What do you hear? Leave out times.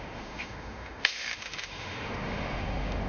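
Steady road traffic rumbling past.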